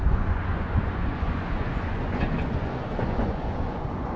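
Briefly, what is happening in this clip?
A motor vehicle passing over outdoor background noise.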